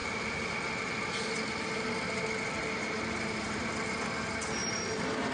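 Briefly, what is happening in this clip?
Commercial washer extractor running on test: a steady machine hum from its belt-driven motor and drum.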